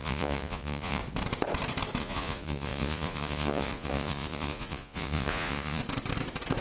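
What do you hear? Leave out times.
Fireworks going off: ground fountains spraying sparks amid dense, rapid crackling and bangs.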